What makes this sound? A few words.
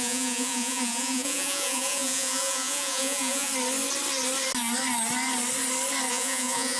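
angle grinder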